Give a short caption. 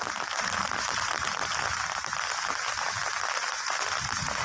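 Steady rain pattering, a dense hiss of many fine drops.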